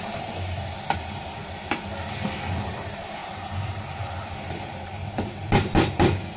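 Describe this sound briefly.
Potatoes and peas frying in masala in an aluminium pressure cooker, a steady sizzle while a steel ladle stirs and scrapes the pot with light clicks.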